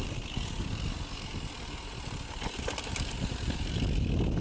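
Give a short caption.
Mountain bike riding down a dry dirt singletrack: a steady rumble of tyres on dirt and wind on the microphone, with frame and chain rattling and knocking over bumps, and the rear freehub's ratchet buzzing while coasting.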